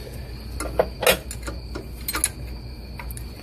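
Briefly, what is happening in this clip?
Steel open-end wrench clinking against the brake-line flare nuts and fittings of an ABS hydraulic unit as it is fitted and turned: a few sharp metallic clicks.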